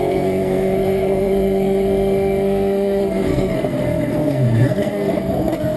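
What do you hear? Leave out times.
Race-prepared Ford Cortina's engine at full throttle, heard inside the stripped cabin, its pitch climbing steadily through the revs.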